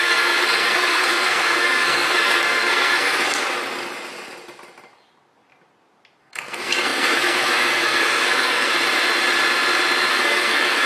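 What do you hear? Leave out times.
Electric hand mixer running steadily, its beaters whipping egg whites into foam.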